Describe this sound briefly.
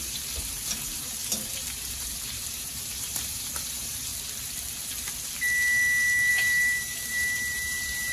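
Scallops searing in butter in a nonstick frying pan: a steady sizzle.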